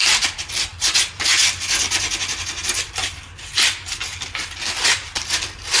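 Hand sanding along the edges of a painted leaf cutout: a series of irregular short rasping strokes, distressing the white paint for a rustic look.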